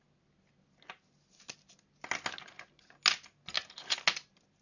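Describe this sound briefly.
35mm film cassettes and plastic film canisters being picked up, turned in the fingers and set down among others on a wooden tabletop: light metal and plastic clicks, clacks and rattles in short bursts, with brief pauses between.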